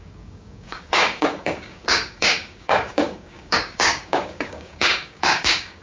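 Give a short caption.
Dance steps.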